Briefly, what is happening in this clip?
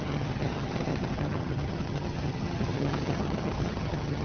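Quadcopter drone's motors and propellers humming steadily in flight, with wind noise on the onboard camera's microphone.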